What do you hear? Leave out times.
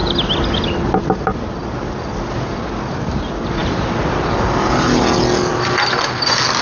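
Steady running noise of a car's engine and tyres on the road.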